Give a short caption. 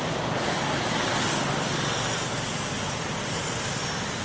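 Steady outdoor background noise like distant road traffic.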